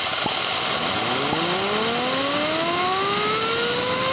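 Compressed shop air hissing from a blow gun into the turbine side of a cutaway turbocharger, spinning the turbine wheel up. The turbine wheel's whine comes in about a second in and climbs steadily in pitch as the wheel gains speed.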